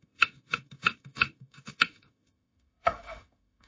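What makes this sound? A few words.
knife chopping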